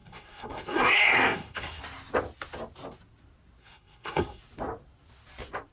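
A cat meows once, a long drawn-out call about half a second in, followed by soft papery rustles and taps as journal pages are turned.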